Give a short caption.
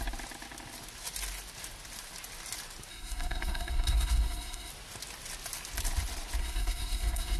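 Cat eating raw fish roe: small, soft, repeated chewing sounds, mixed with gloved hands handling a raw isaki (threeline grunt) fish.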